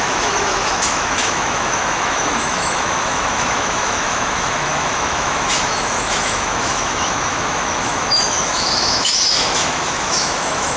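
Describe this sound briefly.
Outdoor background noise: a steady hiss with a thin, steady high tone and a few faint high chirps and clicks.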